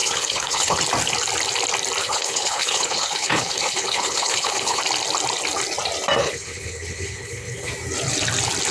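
Chicken curry simmering and sizzling in a steel pot while a wooden spatula stirs and scrapes it from the bottom. A little past the middle a metal lid is set down on the pot with a single knock, and the sizzling turns quieter under it.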